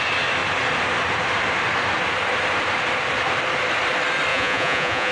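Jabodebek LRT train running on the elevated concrete track: a steady rail rumble with a faint steady hum.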